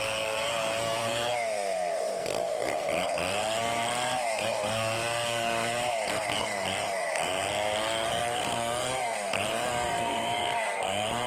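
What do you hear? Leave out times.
Stihl 070 two-stroke chainsaw ripping a log lengthwise into planks, running at high revs under load. Its pitch wavers and swings up and down again and again as the cut loads and frees the engine.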